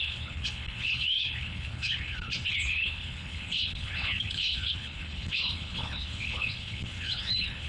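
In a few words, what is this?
songbirds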